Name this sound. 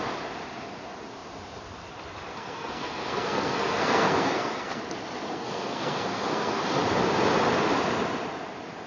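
ocean waves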